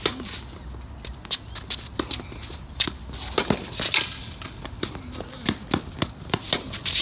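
Tennis rally: the ball is struck by rackets and bounces on the court, giving a string of sharp pops and knocks at uneven gaps, some in quick pairs, with footsteps between.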